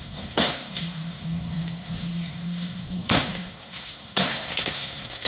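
Three sharp chopping blows of a blade into the woody stem of an Arenga undulatifolia (polod) palm, about 0.4, 3.1 and 4.2 seconds in, as the palm is cut down for its heart.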